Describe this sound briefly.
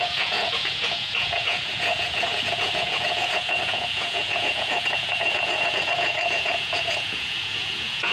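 Pitha frying in hot oil in an iron wok: the oil sizzles and spits with rapid small pops throughout.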